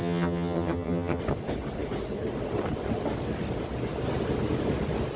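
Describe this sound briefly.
Passenger train running over the Farakka Barrage rail bridge, heard from aboard: a steady rumble of wheels on the rails.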